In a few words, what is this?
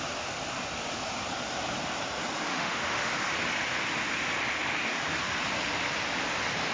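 waterfall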